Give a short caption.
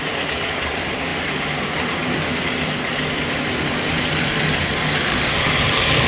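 Märklin H0 model passenger train running past on the layout: the wheels roll and click over the metal track, and the locomotive's electric motor runs. The model has no sound module, so this is its plain mechanical running noise.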